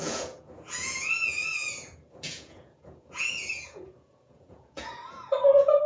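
A boy gasping and giving high-pitched, wavering squeals from the shock of ice-cold water just poured over himself. There is a sharp breath, then a long squeal, a short burst, and another squeal, followed by a lower voice sound near the end.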